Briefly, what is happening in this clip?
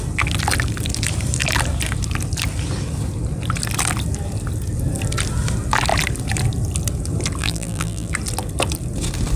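Hands crumbling dry powdery lumps into a basin of water and squeezing the wet slurry.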